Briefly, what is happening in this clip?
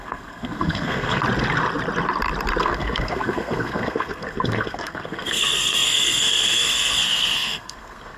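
Scuba diver breathing through a regulator.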